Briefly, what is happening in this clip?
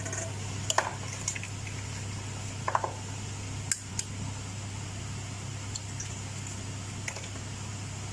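Eggs being cracked one after another into a stainless steel bowl: scattered sharp taps and shell cracks over a steady low hum.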